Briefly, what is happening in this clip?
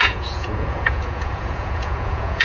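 Sharp metallic clicks as a compression tester's hose and gauge are fitted to a spark plug hole of an inline-six outboard.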